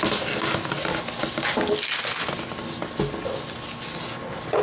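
Soap batter being poured from a plastic container into a plastic pitcher, with a few light clicks and knocks of plastic and a short, louder rustling hiss about two seconds in.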